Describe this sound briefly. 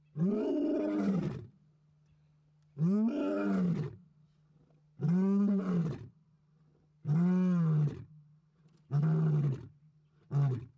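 Male African lion roaring.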